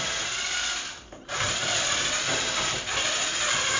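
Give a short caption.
Cordless drill spinning a small grinding bit against the shower valve body inside the wall, grinding off rust.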